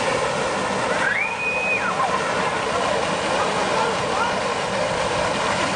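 Water gushing from an open fire hydrant and splashing onto the street, a steady rushing hiss. About a second in, a child gives a short high call that rises, holds and falls, and a fainter one follows later.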